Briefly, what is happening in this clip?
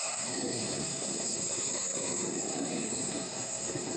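Electric 450-class RC helicopter in 3D flight: a steady high-pitched motor whine over the whooshing chop of the rotor blades.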